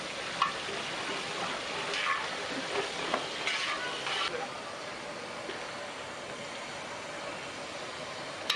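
Onions, green chillies and ginger-garlic paste sizzling in hot groundnut oil as they fry toward golden. In the first half a spoon is stirred through them in scraping strokes. After that the sizzle runs steadily, and a sharp knock comes near the end.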